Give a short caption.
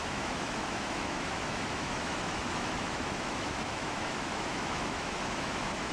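Spring-runoff river in flood pouring through wide-open dam gates and down a rocky gorge: loud, steady rushing of whitewater.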